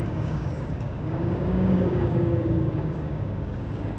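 Engine and cooling fan of a 2011 IC CE school bus running as the bus drives, heard from inside the front of the bus: a steady low engine hum, swelling and rising then falling in pitch about two seconds in.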